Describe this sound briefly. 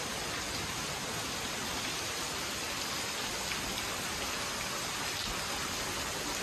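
Heavy rain falling steadily onto waterlogged grass and standing puddles, an even dense hiss of drops hitting water.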